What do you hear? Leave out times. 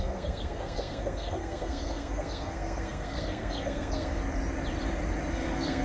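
GB Railfreight Class 66 diesel locomotive, with its two-stroke V12 engine, approaching at the head of a container freight train.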